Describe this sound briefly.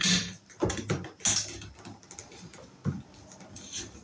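Irregular clicks, knocks and scraping of hands-on work: white sheathed electrical cable being pushed into a plastic ceiling electrical box and a screwdriver working against the box.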